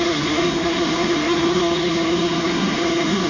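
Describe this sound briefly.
Skate sharpening machine's motor running steadily, a constant pitched hum with overtones that never changes.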